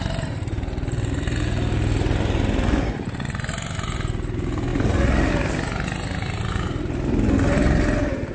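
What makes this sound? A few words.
snow vehicle engine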